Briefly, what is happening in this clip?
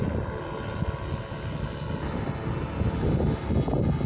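Paramotor engine and propeller running steadily in flight as the paramotor flies away overhead.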